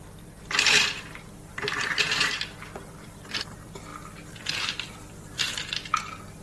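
Soaked chana dal (split chickpeas) tipped from a plate into a plastic mixer-grinder jar, the lentils spilling and pattering onto the jar bottom in a series of short bursts.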